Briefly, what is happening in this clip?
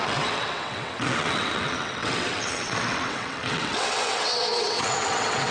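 A basketball being dribbled on a hardwood court, with sneakers squeaking in short high squeals as the players cut and defend.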